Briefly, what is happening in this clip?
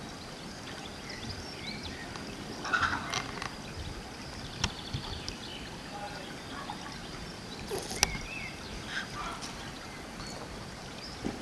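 Outdoor field ambience: a steady hiss with scattered short high chirps and a few sharp clicks.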